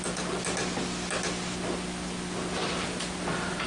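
Computer mouse buttons clicking: several sharp clicks, mostly in quick double-click pairs, with a soft scrape about three seconds in, over a faint steady hum.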